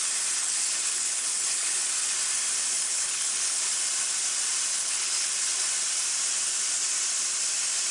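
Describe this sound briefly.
1913 0-4-0 saddle-tank steam locomotive blowing off steam from the top of its boiler, most likely through a lifted safety valve, which is a sign the boiler is at full working pressure. It makes a loud, steady, high-pitched hiss that does not change.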